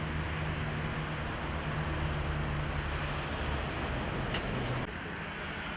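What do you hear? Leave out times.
Steady road-traffic noise with the low hum of vehicle engines.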